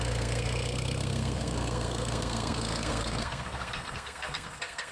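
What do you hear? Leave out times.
Light single-engine propeller plane's piston engine running at low power as it taxis, the propeller and engine growing louder as the plane comes close.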